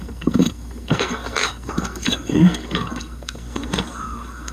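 Plastic Lego bricks clicking and crunching as pieces are pried off a model locomotive and handled: a scatter of short, sharp clicks at irregular intervals.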